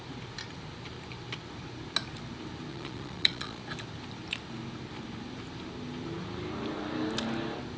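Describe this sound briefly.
Someone eating with a fork: quiet chewing and scattered sharp clicks of the fork against the plate, over a steady low room hum.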